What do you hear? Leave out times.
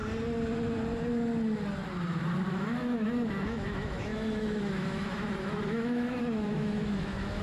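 Racing kart's two-stroke engine at high revs, heard from on board.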